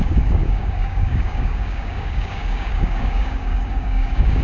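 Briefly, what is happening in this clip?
Wind buffeting the microphone in uneven gusts, over a faint steady hum from a large container ship passing close by.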